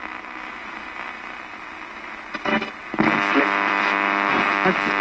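Portable radio used as a ghost box, sweeping through stations: hissing static, then a short blip, then about three seconds in a steady humming tone from a station breaks through and holds.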